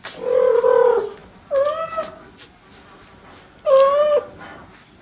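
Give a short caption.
Mother cat meowing to the father cat.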